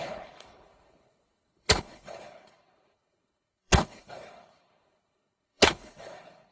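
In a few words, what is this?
revolver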